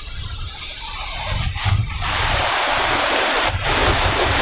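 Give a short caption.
Ocean surf on the beach.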